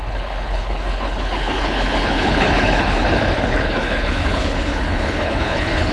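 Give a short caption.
Norfolk Southern freight train.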